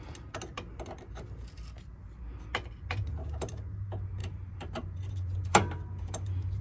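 Irregular metallic clicks and clinks of a 17 mm wrench and hands working a power steering line fitting loose on a steering rack. A low steady hum sits underneath, louder from about three seconds in.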